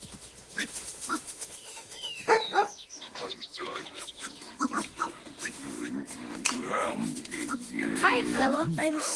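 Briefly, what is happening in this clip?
Farmyard animal calls.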